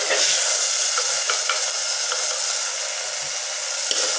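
Hot oil sizzling steadily in a clay pot as sukkutti kai berries finish frying, with a few light clicks of a metal slotted spoon scooping them out.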